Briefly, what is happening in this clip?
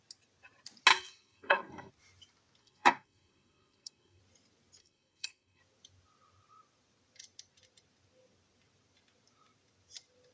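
Plastic parts of a model crane engine being handled and fitted: scattered light clicks and taps.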